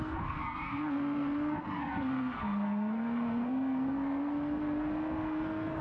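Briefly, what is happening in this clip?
Infiniti G35's V6 engine held high in the revs while the car drifts, its pitch dipping and climbing, with tyres squealing on the pavement.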